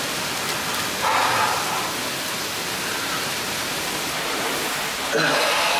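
Steady hiss of a home camcorder's built-in microphone in a small room, with a short breathy rustle about a second in. A voice starts near the end.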